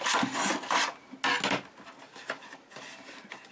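Metal ruler rubbing and scraping against cardstock inside a paper gift box as the glued base is pressed down: a few short scrapes, the loudest about one and a half seconds in, then fainter rubbing of card.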